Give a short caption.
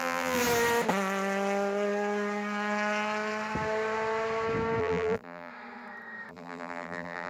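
Rally cars at full throttle passing one after another, engines revving hard with pitch climbing and dropping through gear changes and braking. The passes are joined by abrupt cuts.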